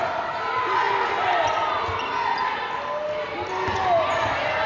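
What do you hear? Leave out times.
Live basketball game sound in a gym: a busy blend of crowd and player voices with a basketball bouncing on the hardwood and scattered short impacts.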